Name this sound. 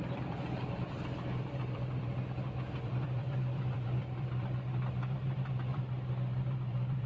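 combine harvester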